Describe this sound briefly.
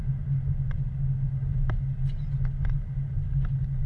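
Car driving on wet road, heard from inside the cabin: a steady low rumble of engine and tyres.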